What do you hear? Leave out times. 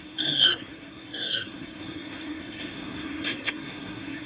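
Green parakeets squawking.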